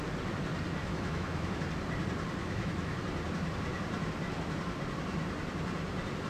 Schiffshebewerk Niederfinow - the city, the country & me: ship enters boat lift
ship enters boat lift
the city, the country & me: september 5, 2010